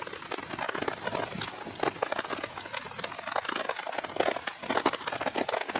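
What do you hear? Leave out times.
Steady rain falling, a dense run of small drops ticking on a tarp and rain poncho.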